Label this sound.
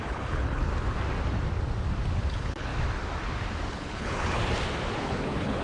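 ocean waves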